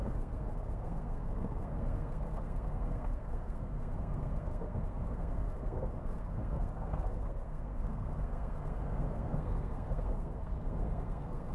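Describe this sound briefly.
Mercedes-Benz Atego truck's diesel engine and road noise heard inside the cab while cruising at a steady speed, a constant low rumble.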